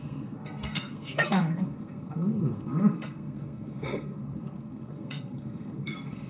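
Knives and forks clinking and scraping on ceramic plates as grilled meat is cut, in scattered short clicks. A brief vocal sound from one of the diners comes about a second in.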